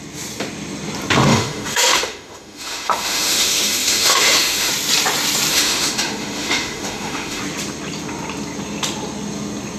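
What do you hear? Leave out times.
Irregular clinks, knocks and clatters of dishes and cutlery being handled.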